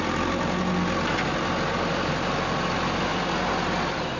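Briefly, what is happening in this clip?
JCB 3DX backhoe loader's diesel engine running as the machine drives and pushes soil with its front bucket.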